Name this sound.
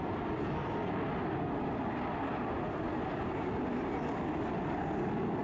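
jet engine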